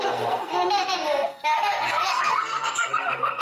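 Two toddlers laughing together in repeated high-pitched peals, with a brief pause about one and a half seconds in.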